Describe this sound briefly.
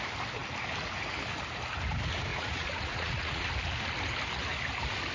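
Shallow creek running over rocks: a steady rush of flowing water.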